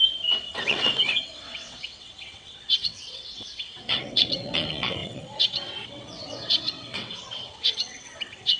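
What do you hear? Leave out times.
Small birds chirping in many short, high calls.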